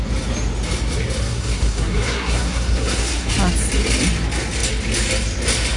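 Store background noise: a steady low rumble with scattered light knocks and a faint voice in the distance.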